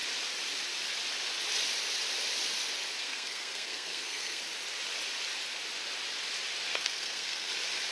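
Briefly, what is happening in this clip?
Steady hiss of light rain falling, even and unbroken with no distinct drops or engine note.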